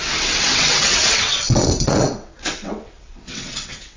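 Hot Wheels die-cast car rolling fast down a plastic track with a rushing whir, then clattering down with two hard hits about two seconds in and a few lighter bounces as it tumbles: the car has failed the jump.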